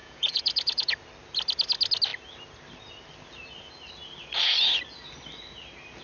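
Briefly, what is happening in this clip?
Agitated corvids calling harshly: a few single caws.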